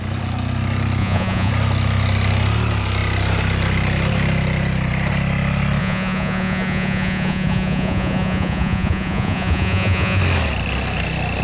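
A small engine running steadily, a loud low pulsing drone.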